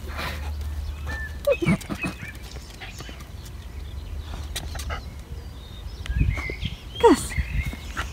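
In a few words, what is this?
dog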